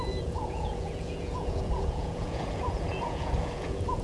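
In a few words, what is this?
bird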